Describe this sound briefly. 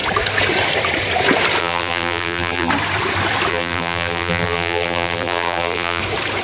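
Shallow creek water running over rocks, with hands splashing in it to clear leaves and debris from the water supply's intake.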